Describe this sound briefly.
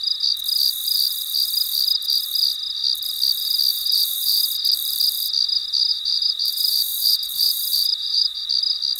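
Crickets chirping in a steady, rapidly pulsing high trill.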